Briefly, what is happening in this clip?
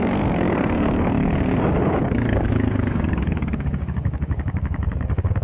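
A Honda TRX700XX quad's single-cylinder four-stroke engine running under way, its pitch rising and falling with the throttle.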